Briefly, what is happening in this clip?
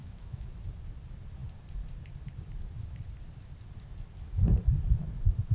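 Makeup brush working powder over the cheek and face close to the microphone.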